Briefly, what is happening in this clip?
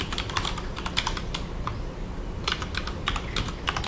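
Typing on a computer keyboard.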